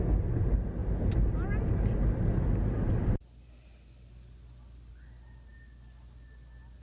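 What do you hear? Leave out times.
Driving noise inside a moving car's cabin: a loud, steady low rumble of road and engine, with a few snatches of voice.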